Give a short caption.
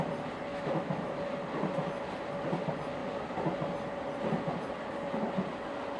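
Interior running sound of a JR 701 series 5500 electric multiple unit at speed between stations: a steady whine from the drive runs under the rumble and clack of the wheels on the rails.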